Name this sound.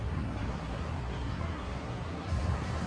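traffic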